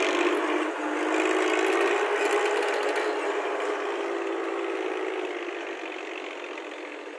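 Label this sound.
tractor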